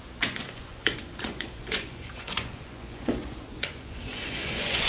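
An HO-scale plastic model railway coach being handled and set on the track, giving a string of small sharp clicks and taps. A soft hiss swells near the end.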